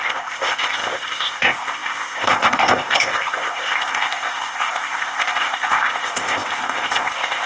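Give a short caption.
Spicy braised monkfish with bean sprouts and minari bubbling in a pan, a steady hiss, its sauce still thin and watery.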